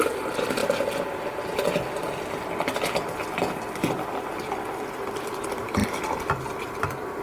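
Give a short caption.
Hot vinegar and boiled Carolina Reaper chilies poured from a stainless steel pot into a glass blender jug.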